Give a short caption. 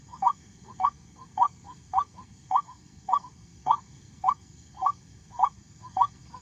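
White-breasted waterhen call.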